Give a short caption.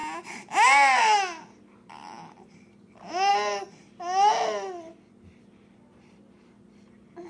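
Infant crying over a pacifier her twin has taken.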